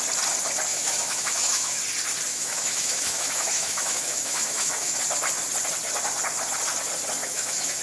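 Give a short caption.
Hypertherm plasma cutter's arc cutting steel plate on a CNC table: a loud, steady hiss with a high whine on top.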